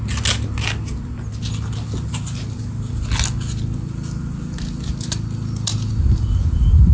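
Putty tape being pulled and torn off its roll by hand: a few short tearing and crinkling sounds. A low rumbling noise runs underneath and grows louder near the end.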